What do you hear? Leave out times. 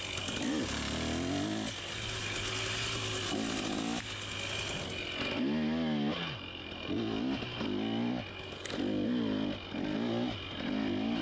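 KTM TBI two-stroke dirt bike engine revving in many short bursts, the throttle opened and closed again and again so the pitch rises and falls.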